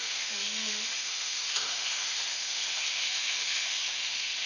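Chicken pieces frying in a hot wok, a steady sizzle.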